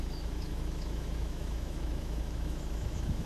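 Car engine running with a steady low rumble, and a few faint, short bird chirps above it.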